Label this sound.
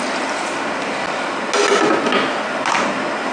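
water pouring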